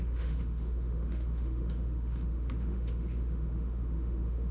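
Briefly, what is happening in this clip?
Steady low room hum with a few faint clicks and crunches of tortilla chips being picked up, dipped in sauce and chewed.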